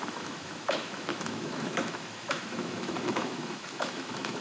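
Thin river ice cracking and ticking in sharp, irregular clicks, over a low crunching rumble, as a canoe breaks through a frozen river.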